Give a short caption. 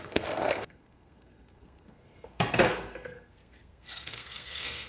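Dry egg noodles poured from a plastic bag into a glass measuring cup.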